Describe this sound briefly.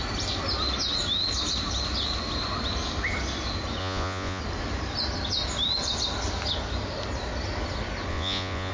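Small birds chirping and twittering in quick clusters of short calls, over a steady low rumble.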